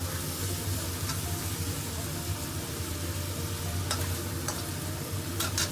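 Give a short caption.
Shrimp sizzling in hot oil as they are stir-fried in a wok, beginning abruptly a moment in. A spatula clicks and scrapes against the wok a few times.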